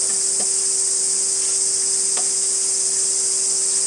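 Steady high-pitched buzzing chorus of summer cicadas, with a steady low hum underneath and two faint light taps.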